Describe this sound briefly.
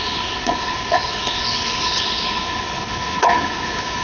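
A small gas canister stove burning with a faint, steady hiss.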